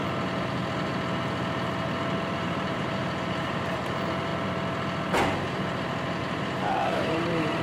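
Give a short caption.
John Deere 5075E tractor's three-cylinder diesel idling.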